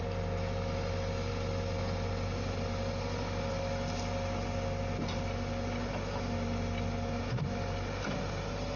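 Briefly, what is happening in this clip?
Escorts Digmax backhoe loader's diesel engine running steadily as the backhoe digs, its note wavering slightly under hydraulic load.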